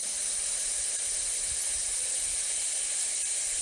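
Steady, high hiss of gas blowing out through the Newman-1 ethanol-LOX rocket engine and its nozzle at the end of a short test firing, with the propellant valves still open.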